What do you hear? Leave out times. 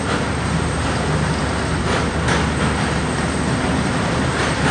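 A train rolling past at close range, its running noise steady and slowly growing louder.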